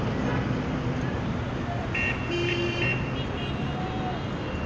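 Steady street traffic noise from passing vehicles, with a short high-pitched tone a little over one and a half seconds in.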